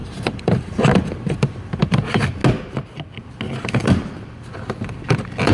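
Plastic fuse-box cover on a 2012 Nissan Juke's lower driver's-side dash being pried open with a tool: a series of sharp plastic clicks and knocks, four of them louder, the loudest near the end.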